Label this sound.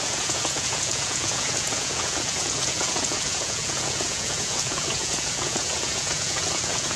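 rain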